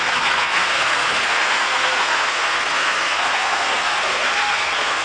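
Steady applause from a crowd of clapping hands.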